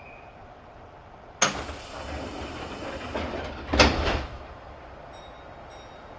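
Sliding doors of a Kintetsu 2800 series train closing: a sharp click and a rush of noise as they start to move, then a loud bang as they shut about two seconds later.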